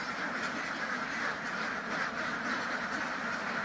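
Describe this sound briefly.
A large flock of domestic ducks quacking continuously, a dense, steady din of many birds at once with no pauses.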